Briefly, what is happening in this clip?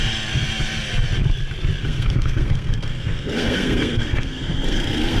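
Dirt bike engine under hard riding, its pitch climbing and dropping again and again as the throttle is opened and closed, with a constant low rumble underneath.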